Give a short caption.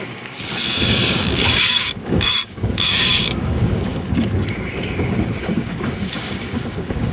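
Heavy Penn 9/0 conventional reel buzzing in several loud stretches as a hooked shark pulls line off against the drag, over wind and a low boat rumble.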